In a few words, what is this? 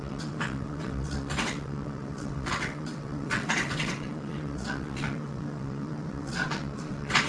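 clicks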